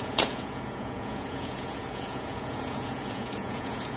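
Plastic packaging crinkling as a new foam vacuum filter is unwrapped by hand, with one sharp crackle near the start.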